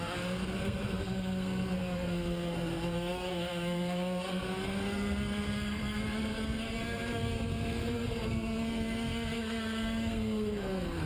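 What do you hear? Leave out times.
PRD two-stroke kart engine at race pace, heard onboard.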